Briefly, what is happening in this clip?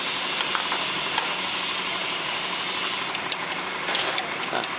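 Roll forming machine running, its drive giving a steady hum and hiss as a steel strip feeds through the forming rollers.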